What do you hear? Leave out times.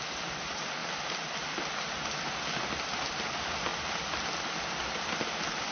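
Steady rain falling, with the patter of individual drops.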